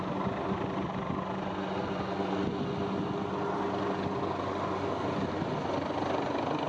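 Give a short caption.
Search-and-rescue helicopter hovering over the sea, its rotors and turbine engines making a steady drone.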